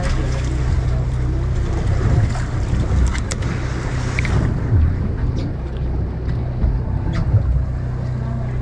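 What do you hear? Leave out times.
A boat's engine running with a steady low hum, under wind buffeting the microphone, with scattered knocks and bumps on deck.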